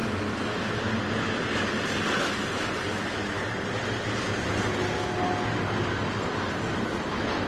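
Double-stack intermodal well cars of a freight train rolling past at close range: a steady, loud rumble and clatter of steel wheels on the rails.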